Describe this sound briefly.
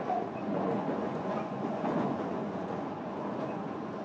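Interior running noise of a JR Kyushu 305 series electric train, heard inside a motor car: a continuous rumble of the running train with scattered sharp wheel clicks over rail joints.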